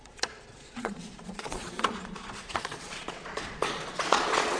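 Audience clapping: a few scattered claps at first, building into fuller applause near the end.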